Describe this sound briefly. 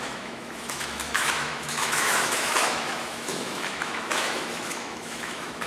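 Sheets of paper rustling as documents are handled and pages turned, with light taps and knocks on tabletops. A faint steady hum runs underneath.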